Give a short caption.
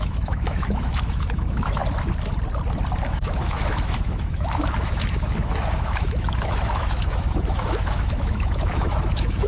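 A double-bladed paddle stroking a canoe along, with water splashing and dripping off the blades, over a steady low rumble of wind on the microphone.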